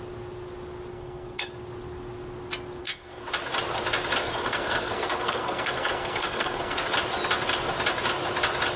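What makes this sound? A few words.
engine starter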